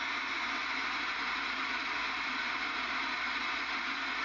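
Steady hiss of band noise (static) from a General Stonewall Jackson 10-meter radio's speaker, receiving an open channel with no station transmitting.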